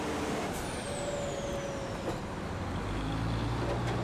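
Semi truck passing close by on the street: loud, steady traffic noise, with a thin high whine sliding down in the first half and a deeper engine drone coming in about three seconds in.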